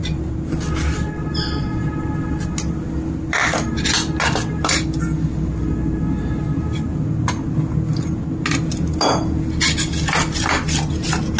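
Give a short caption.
Steel spoon clinking and scraping against a small stainless steel bowl as cornflour is spooned in and stirred with water into a slurry.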